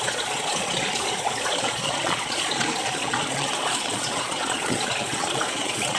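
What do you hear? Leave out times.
Waterfall pouring over rocks.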